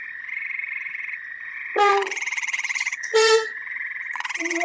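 Prerecorded gray tree frogs giving their steady high trill, with two louder short bursts about two seconds and three and a half seconds in. Near the end a sustained horn note enters beneath the trill.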